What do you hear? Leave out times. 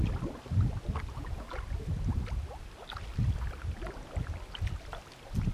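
Wind rumbling in gusts on the microphone, over water sloshing and splashing as a person wades through a flooded rice paddy.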